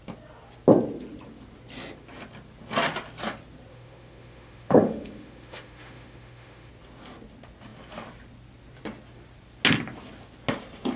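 Sand being scooped and poured into a plastic load bucket: three sharp knocks, about four to five seconds apart, with short rushes of pouring sand between them.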